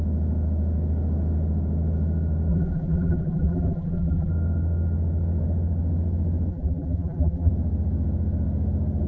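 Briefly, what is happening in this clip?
Iarnród Éireann Class 2600 diesel multiple unit heard from inside the carriage while it runs along the line: a steady low diesel drone with running noise.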